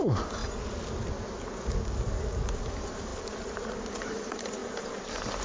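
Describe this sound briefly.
Honey bees buzzing around an opened wild hive, with a low steady hum throughout.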